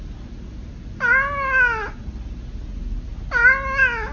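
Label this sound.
cat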